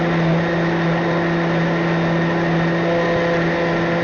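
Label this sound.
blender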